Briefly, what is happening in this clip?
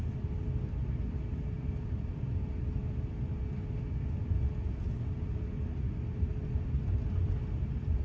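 Steady low rumble in the cabin of a Japan Airlines Airbus A350-900 on the ground before takeoff, from the airliner taxiing with its engines at idle, with a faint steady hum above it.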